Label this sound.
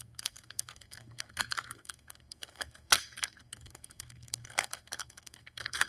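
Rubik's cube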